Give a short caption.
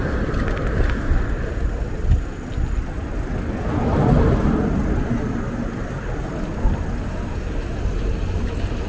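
Steady low rumble of wind and road noise from a moving mamachari bicycle.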